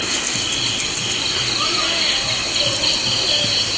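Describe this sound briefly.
Night insects chirring steadily, a continuous high trill, over a faint low hum.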